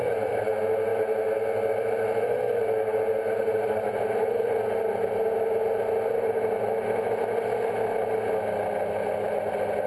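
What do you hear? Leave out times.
Quadcopter's electric motors and propellers whining, heard close from the drone's own camera.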